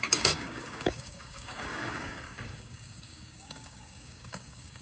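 A few sharp metallic clanks about half a second in, with another a moment later, then a brief hiss and faint sparse crackling from a charcoal grill with whole mackerel scad cooking on its grate.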